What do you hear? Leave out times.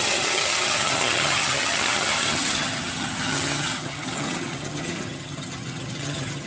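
A lifted square-body Chevrolet mud truck's engine revving hard as it launches and runs through a mud pit.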